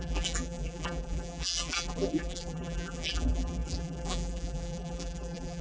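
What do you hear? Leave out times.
People eating from plates: irregular clinks and taps of a fork and fingers against plates.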